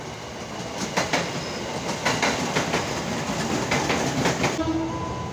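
Electric commuter train passing close, its wheels clacking over rail joints in a run of sharp clicks from about a second in, easing off near the end.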